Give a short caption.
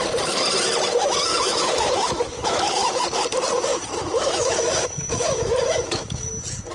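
Electric motor and gearbox of a scale RC rock crawler whining in stop-start throttle bursts as it climbs a steep rock crack, its tyres scraping and scrabbling on the rock.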